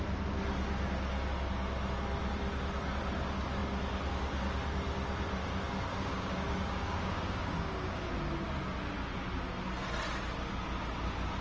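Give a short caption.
Street traffic with a vehicle engine running close by: a deep, steady rumble whose pitch drops slightly late on.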